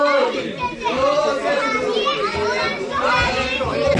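Many voices overlapping: children and adults talking and calling out, with some notes drawn out.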